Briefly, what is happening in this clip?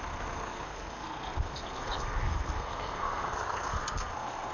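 Swallows twittering in short, high chirps.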